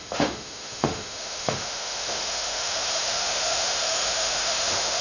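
A few short knocks, then, from about two seconds in, a steady hiss of steam blowing from the side of a 2¼-inch-to-the-foot live-steam model of a New York Central Niagara locomotive standing in steam.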